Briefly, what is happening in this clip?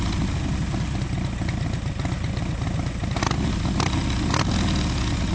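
Harley-Davidson Dyna Switchback's Twin Cam V-twin, fitted with a Stage 2 power cam, heard at its exhaust.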